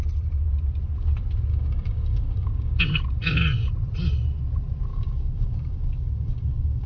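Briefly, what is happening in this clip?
Steady low rumble of road noise inside a moving car.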